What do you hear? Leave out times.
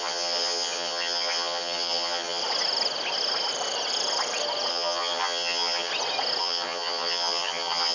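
Chorus of insects and frogs: a high chirp pulsing evenly throughout over a steady high drone, with many scattered short clicks.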